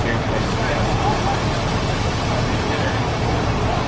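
Outdoor street ambience: a steady low rumble of road traffic, with faint voices in the distance.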